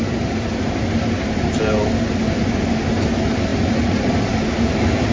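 Steady drone of a combine harvester running through standing corn, heard from inside its cab.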